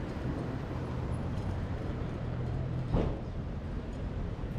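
City street traffic: a motor vehicle engine running steadily close by, with a short, loud sound a little after three seconds in.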